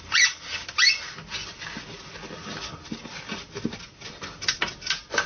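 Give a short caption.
Paper towel rubbed and scrubbed over the metal rear panel and phono connectors of a Pioneer SA-620 amplifier.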